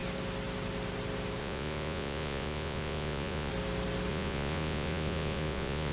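Steady background hiss with a low hum and no distinct sound event: the recording's noise floor between narration lines.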